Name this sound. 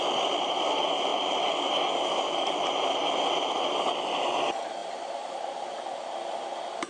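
hammer on anvil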